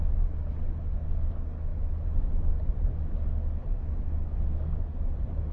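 A boat's engine running steadily while under way, a low continuous rumble.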